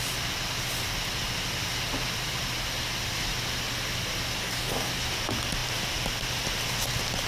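Stylus tapping and clicking on a tablet screen while handwriting, a series of light, irregular clicks starting about four and a half seconds in, over a steady electrical hum and hiss.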